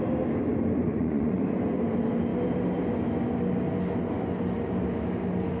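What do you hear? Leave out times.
Madrid Metro series 7000 electric train pulling out of the station, its traction motors whining in several steady tones that shift in pitch a few times, over the continuous rumble of wheels on rail.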